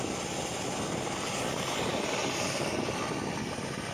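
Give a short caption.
Military light helicopter hovering low, its rotor and turbine engine running loud and steady.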